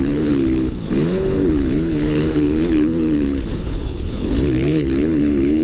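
Kawasaki KX450F's single-cylinder four-stroke engine revving on and off the throttle, its pitch rising and falling constantly, sagging briefly about a second in and again around four seconds in.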